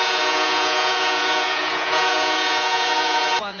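Ice hockey goal horn sounding one long, steady multi-note chord, signalling a goal just scored, cut off abruptly about three and a half seconds in.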